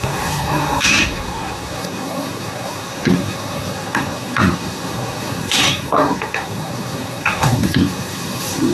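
Sharp metallic knocks and clanks, about eight at uneven intervals, from hand tools striking and handling metal parts during CV joint work on a car.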